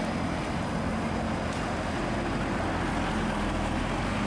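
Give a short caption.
Large intercity coach's diesel engine working as the coach comes up and rounds a bend, over steady tyre and traffic noise.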